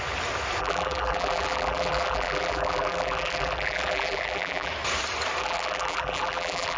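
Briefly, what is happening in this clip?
Motorised LEGO trains running on plastic track: a steady whirring rattle of small electric motors and plastic wheels on the rails. It grows louder as the passenger train passes close.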